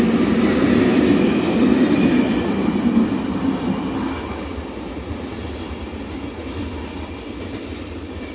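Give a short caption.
Freight train of empty container flat wagons rolling past at speed: a steady loud rumble of wheels on rail.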